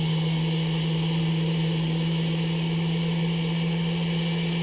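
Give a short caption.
Boeing 777-200ER's two turbofan engines running steadily on the ground, a loud jet whine over a strong low hum.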